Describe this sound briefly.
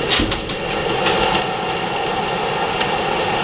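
SOTO Storm Breaker SOD-372 stove burning pumped white gasoline on a high flame: the burner's steady rushing hiss. The flame is still settling, since on liquid fuel it takes time to become stable.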